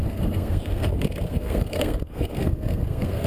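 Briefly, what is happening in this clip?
Honda GoldWing GL1500 motorcycle riding over a gravel track: its flat-six engine runs steadily under heavy wind buffeting on a helmet-mounted microphone, with tyres on loose stones.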